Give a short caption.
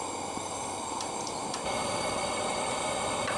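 Camp stove burner hissing steadily.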